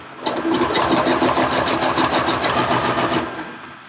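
Domestic sewing machine stitching a line of free-motion quilting: it starts about half a second in, runs at a steady speed with a rapid, even needle rhythm for about three seconds, then slows to a stop near the end.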